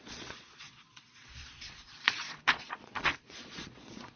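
Paper pages of a picture book being turned by hand: a run of rustles and scrapes, with several sharper crinkles a little over two seconds in.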